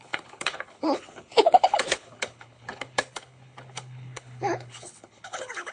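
Short, brief vocal sounds mixed with scattered sharp clicks and knocks. A low, steady hum sounds for a few seconds in the middle.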